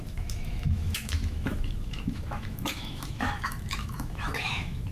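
Close-miked eating of mussels: wet mouth sounds and chewing, with sharp clicks of the shells being handled and pulled apart over a glass bowl.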